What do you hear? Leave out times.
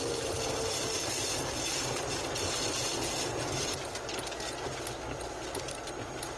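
Steady road and wind noise inside a car driving on a wet highway, with many irregular taps and knocks.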